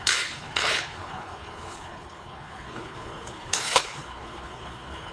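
Metal bar clamps being set and tightened on a wood glue-up, giving a few sharp clacks, the loudest pair about three and a half seconds in.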